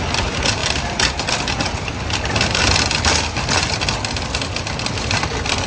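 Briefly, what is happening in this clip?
Shopping cart rolling over a concrete garage floor: a continuous rattle and clatter of wheels and cart, full of small knocks, with the boxed load jostling in the basket.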